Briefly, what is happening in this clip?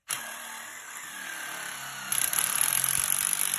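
Cordless Makita drill running in long steady bursts with its bit working inside a PVC drain pipe, cutting the plastic.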